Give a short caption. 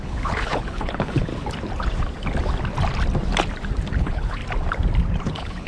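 Double-bladed kayak paddle strokes: the blades dip and splash in the water in an irregular run of small splashes, with water lapping along the hull and wind rumbling on the microphone.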